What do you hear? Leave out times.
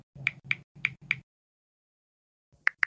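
Samsung Galaxy phone keyboard keypress sounds.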